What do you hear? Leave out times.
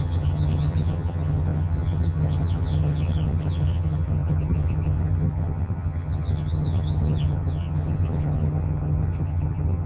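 Low steady hum of a Mitsubishi Electric mini-split heat pump's outdoor unit running.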